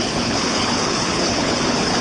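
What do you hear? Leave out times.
Processing machinery in an oil palm mill running steadily: conveyors and a turning shaft working palm fruit bunches. It makes a dense, even mechanical din with a strong high hiss and a faint steady hum.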